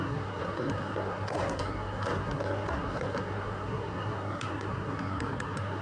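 Hard plastic toys being handled: light clicks and knocks as a toy handbag is picked up and turned in the hands, with one sharper knock about a second in and a few small ticks near the end, over a steady low hum.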